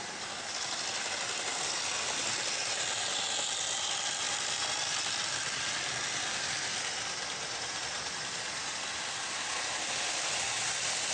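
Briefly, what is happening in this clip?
OO gauge model trains running around the layout: small electric motors whirring and wheels rolling on the track, swelling and fading as the locos pass close to the camera and draw away.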